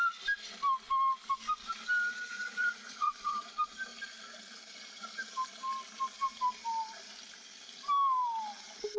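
A man whistling a meandering tune through his lips, mixing short notes with a few held ones and ending on a long downward slide, over steady film soundtrack hiss.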